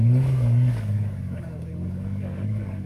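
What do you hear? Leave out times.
4x4 SUV engine revving up and down as it crawls over rocks on a dirt trail.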